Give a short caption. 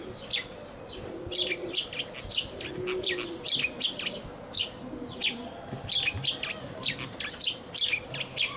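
Small birds chirping busily throughout.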